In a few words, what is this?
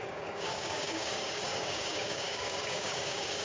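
water tap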